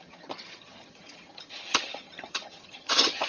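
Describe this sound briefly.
A dog eating a wet raw-meat mix from a glass dish: irregular smacking, chewing and licking, with the glass dish clinking and sliding on the floor.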